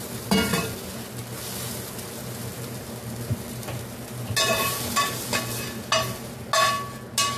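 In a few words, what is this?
skillet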